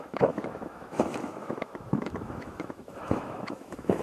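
Boots crunching through snow and dry, snow-laden brush. The steps come irregularly, about every half second to a second, with the stems rustling in between.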